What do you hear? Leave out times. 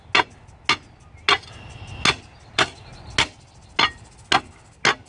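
A patio block struck again and again to tamp it down into its pea-gravel bed.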